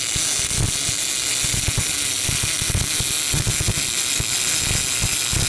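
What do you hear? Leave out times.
MIG welding arc from a Tenya New 288 wire-feed welder, running steadily as a bead is laid along metal plate: a loud, even hiss with an irregular crackle of low pops.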